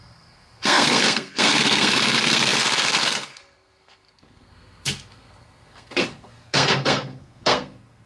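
Pneumatic impact wrench hammering the alternator rotor nut tight on the Yamaha V-Star 1100's crankshaft: a short rapid rattle about half a second in, then a longer run of nearly two seconds. Several short sharp knocks follow in the second half.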